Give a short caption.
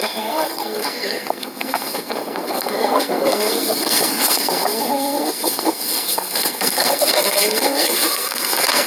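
Several hens clucking.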